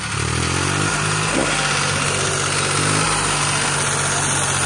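Compact farm tractor's engine working its front-end loader: it revs up and changes pitch during the first second or so, then runs at a steady speed.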